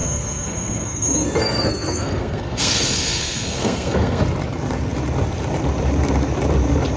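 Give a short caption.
A Western Star rear-loader garbage truck running, with its Pak Mor body's hydraulics at work.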